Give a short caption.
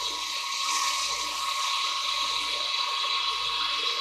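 Cordless drill spinning a 180-grit sanding disc against a silver birch bowl turning on a lathe: a steady rushing hiss with a whine.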